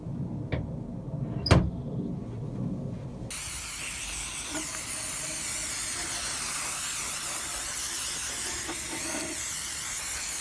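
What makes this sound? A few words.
spray can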